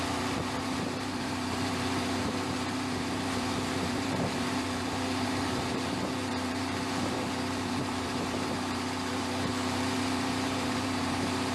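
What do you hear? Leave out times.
International DT466 7.6-litre inline-six turbo diesel engine running at idle, steady.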